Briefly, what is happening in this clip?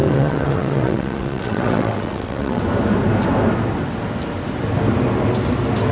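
Street ambience: a low, steady rumble of passing road traffic that swells and fades a couple of times.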